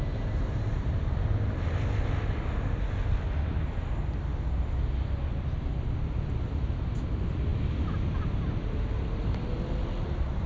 Athens, square in front of Panathenaic Stadium - evening traffic
(binaural) heavy and tiresome traffic is common in Athens. the intersection in front of me was totally jammed. as soon as some space was made the drivers took off furiously, cranking up their engines and making even more noise. (sony d50 + luhd PM-01's)